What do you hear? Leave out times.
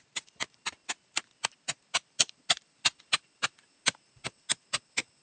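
Machete blade striking a cu li fern (Cibotium barometz) rhizome again and again, chopping away its hairy outer layer.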